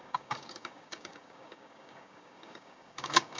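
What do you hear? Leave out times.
A budgie's beak pecking and chewing at a plastic Logitech computer mouse: irregular light clicks and taps.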